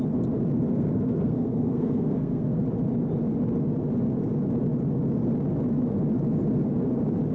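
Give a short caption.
Steady, loud cabin noise inside an Airbus A330-300 airliner in flight: engine and airflow noise, mostly low-pitched and unchanging.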